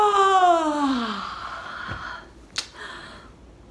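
A woman's big, drawn-out yawn: one long vocal note sliding steadily down in pitch, trailing off into a breathy sigh. A single sharp click follows a little before the end.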